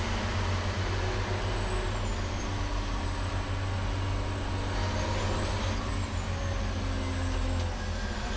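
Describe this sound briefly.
LGMG CMT96 off-highway dump truck on the move, its diesel engine running with a steady deep drone. A faint high whine rises and falls in pitch over it.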